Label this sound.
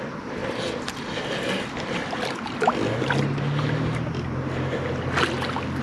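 boat motor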